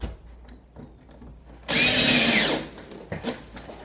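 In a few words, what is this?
drill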